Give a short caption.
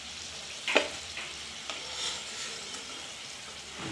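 Samosas deep-frying in hot oil in a kadai: a steady sizzling hiss with scattered small crackles.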